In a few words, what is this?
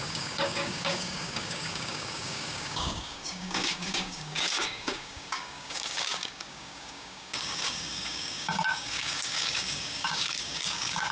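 frying bacon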